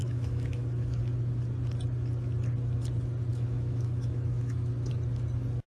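Bulldog puppy eating dry kibble from a glass bowl: irregular crunches and clicks over a steady low hum, stopping abruptly about five and a half seconds in.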